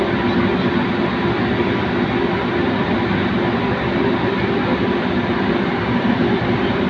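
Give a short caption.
Steady, unchanging drone of heavy machinery, with a constant low hum and a fainter higher hum running through it.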